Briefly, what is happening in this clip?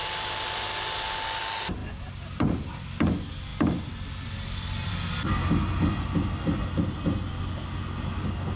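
A DeWalt jigsaw cutting into a hardwood rail, running steadily with one constant whine.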